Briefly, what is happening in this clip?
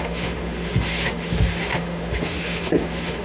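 A cloth rubbing and wiping inside a plastic refrigerator door bin, in repeated strokes, with sharp clicks and knocks of the plastic now and then over a steady low hum.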